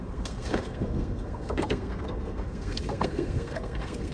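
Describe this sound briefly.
Steady low rumble on the microphone aboard a small fishing boat, with scattered knocks and clicks from movement and handling on the deck.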